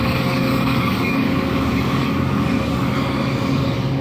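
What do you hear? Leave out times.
Sounder bilevel commuter train passing.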